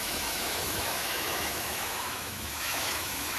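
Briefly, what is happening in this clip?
Pressure washer's high-pressure water jet spraying a foam-covered car's glass and panels: a loud, continuous hiss that shifts in tone as the spray moves over different surfaces.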